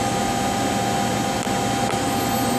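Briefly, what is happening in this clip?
Laguna IQ CNC router's electric spindle running with a steady hum while its speed is stepped with the controller buttons, with a few short clicks along the way.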